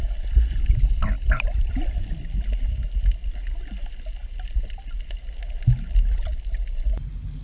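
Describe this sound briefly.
Muffled underwater rumble and sloshing of moving water, heard through a GoPro Hero 4 sealed in its waterproof case, with scattered clicks and knocks.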